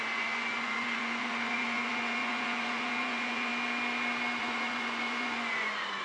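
KitchenAid stand mixer running at high speed, its wire whisk beating heavy cream and powdered sugar into whipped cream: a steady motor whine that drops in pitch about five seconds in as the speed is turned down.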